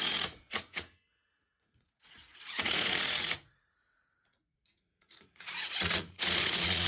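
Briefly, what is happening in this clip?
Cordless driver running in three bursts, driving and tightening the screws that fix a steel radiator bracket to the wall; the last burst is the longest.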